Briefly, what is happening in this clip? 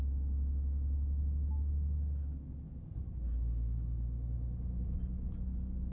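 Heavy truck's diesel engine running under way, heard inside the cab as a steady low drone.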